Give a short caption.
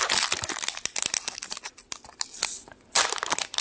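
Foil wrapper of a Pokémon trading card booster pack crinkling and tearing as it is ripped open by hand.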